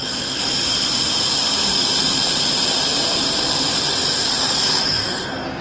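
2000 W handheld laser welder running a weld on 3 mm aluminum: a steady hiss with a high whine, starting just after the start and cutting off about four and a half seconds in. A brief knock follows near the end.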